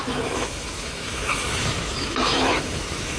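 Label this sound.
ladle stirring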